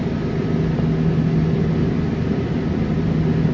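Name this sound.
blood analyzer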